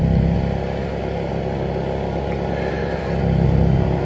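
An engine running steadily at an even pitch.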